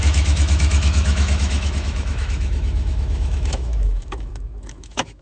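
Car engine idling with an even exhaust pulse, then switched off about three and a half seconds in and running down to a stop. A sharp click comes about a second later.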